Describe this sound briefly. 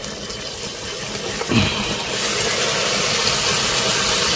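Blood poured from a steel bowl into a hot iron karahi of frying goat offal. The liquid runs into the hot oil and sizzles, the hiss growing gradually louder.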